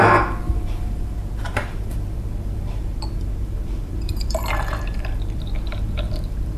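A glass tumbler set down on a wooden tabletop with one sharp clack, then, about four and a half seconds in, tea poured from a teapot into the glass with a faint trickle.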